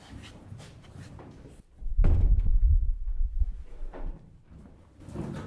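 Cardboard boxes being put down and handled on office tables: small knocks and rustles, a loud deep thud about one and a half seconds in, and another knock near the end.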